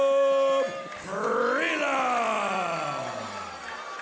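A ring announcer's drawn-out call of a fighter's name. One high note is held until just under a second in, then a second long syllable rises briefly and slides down in one long falling tone.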